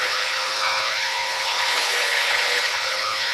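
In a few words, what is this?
beard trimmer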